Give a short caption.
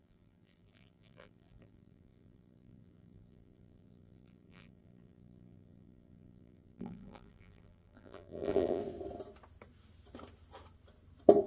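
Steady high-pitched insect drone in a few even tones.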